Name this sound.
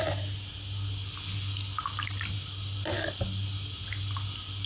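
ladle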